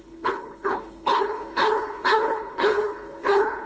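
A dog barking repeatedly, about eight barks at roughly two a second, heard through a TV's speaker from a dog documentary.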